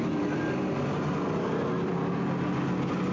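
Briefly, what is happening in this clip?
Dirt-track racing trucks' engines running loudly and steadily, with the pitch rising and falling here and there as they accelerate and back off.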